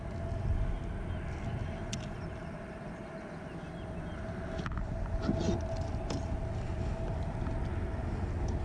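Low, fluttering rumble of wind buffeting an action camera's microphone, with a faint steady hum under it and a few small clicks from handling the fish gripper and pliers.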